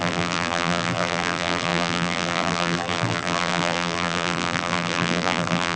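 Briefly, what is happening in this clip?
Small rainforest stream running steadily over rocks.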